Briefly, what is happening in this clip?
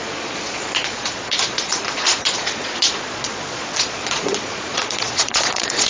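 Foil wrapper of a Yu-Gi-Oh booster pack crinkling as it is torn open and the cards pulled out: scattered small crackles.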